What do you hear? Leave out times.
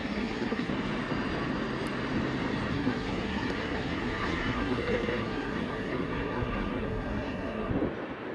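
Loaded ballast cars of a freight train rolling past on the rails: a steady rumble of steel wheels with a few faint wheel squeals.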